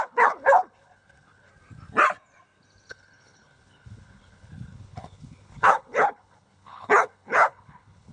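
Dog barking in short sharp bursts: three quick barks at the start, a single bark a little after two seconds in, then a run of four or five more between about five and eight seconds.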